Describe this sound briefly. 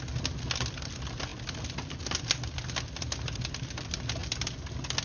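Wood fire crackling in an open fireplace: burning logs give off irregular sharp pops and snaps over a steady low rumble.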